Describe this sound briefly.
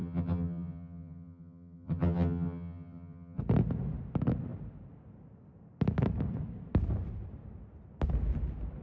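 Aerial firework shells bursting overhead: after a quiet start, about a dozen loud bangs, mostly in pairs, each fading away in a long echo.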